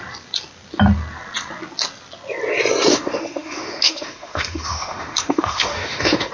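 Close-up eating sounds of budae-jjigae, a noodle and sausage stew: chewing and slurping from a spoon, with sharp clicks and taps of the ladle and spoon against the pot and bowl.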